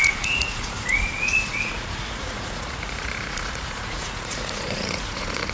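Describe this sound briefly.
A calico cat purring steadily while being scratched under the chin and on the head, with birds chirping in the background.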